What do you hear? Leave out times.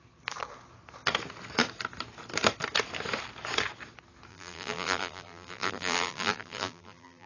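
Guinea pig scrabbling and rustling in loose, crunchy cage bedding.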